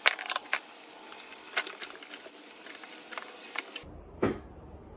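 Wooden support blocks and the aluminium case of a TR6060 six-speed transmission being handled and moved: a few sharp knocks and clatters in the first two seconds, then a single knock a little after the midpoint.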